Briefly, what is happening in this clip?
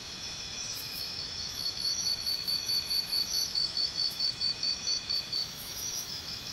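Insects chirping faintly outdoors.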